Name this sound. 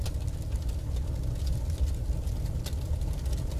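ambient drone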